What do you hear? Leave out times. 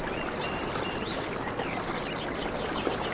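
A flowing stream rushing steadily.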